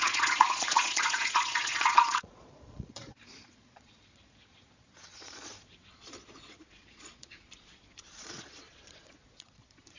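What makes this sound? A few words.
wok sizzling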